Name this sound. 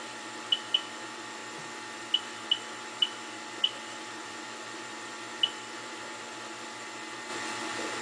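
neutron counter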